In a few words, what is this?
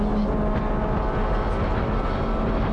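rally car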